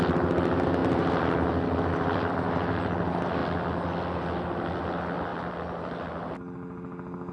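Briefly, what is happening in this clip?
Helicopter in flight: steady engine tones under a fast, even beating of the rotor blades.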